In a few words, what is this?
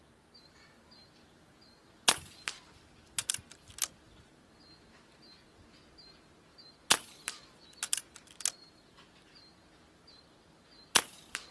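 air rifle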